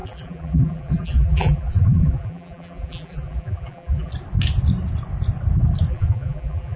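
Small precision screwdriver clicking and scraping in the screws of a spinning reel's body as it is unscrewed, with the reel being turned in the hands. Faint, irregular small clicks throughout, with light handling rumble.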